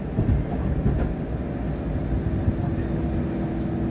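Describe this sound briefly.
Mitsubishi GTO-VVVF inverter of a Keikyu 600 series train heard from inside the car: a steady low whine.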